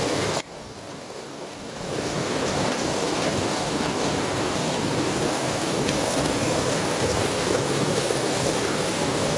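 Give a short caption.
Tubewell outlet pipe pouring a heavy, steady gush of water into a concrete tank, splashing and rushing.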